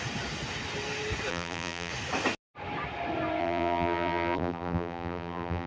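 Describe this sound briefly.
Running noise of a MEMU electric train heard from inside the coach at speed.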